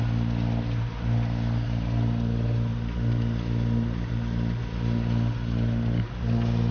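A sailboat's inboard diesel engine running steadily at constant speed, a low, even drone while motoring.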